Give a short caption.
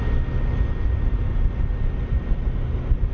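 Diesel engine of a TerraGator 3244 six-wheeled slurry applicator running steadily.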